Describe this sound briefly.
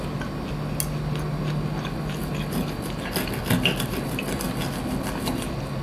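Steel knife and fork cutting a piece of pan-fried pork steak on a ceramic plate, with scattered clinks of cutlery against the plate.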